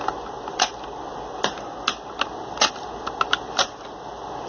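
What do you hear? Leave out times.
Phillips screwdriver working the memory-cover screw, and the metal-and-plastic panel on the underside of a Dell Latitude D630 laptop being handled: scattered sharp clicks and taps at irregular intervals.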